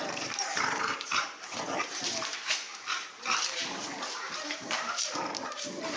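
Two dogs play-fighting, growling and grumbling at each other in irregular bursts, with sharp clicks and snaps through it.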